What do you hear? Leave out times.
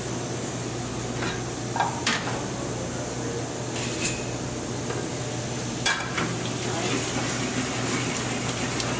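Metal pans and utensils clinking and clanking now and then on a commercial gas range, a few sharp knocks at a time, over a steady low hum of kitchen ventilation.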